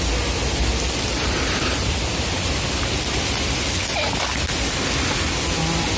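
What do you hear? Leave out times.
Kitten scuffling on dry grass and dirt as it bats at a dangling string toy: scattered short rustles and scratches over a steady outdoor hiss.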